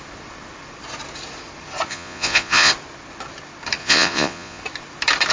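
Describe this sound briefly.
Hardboard pieces and plastic spring clamps being handled and set down on a workbench: four short clusters of light knocks and clatters with quiet in between.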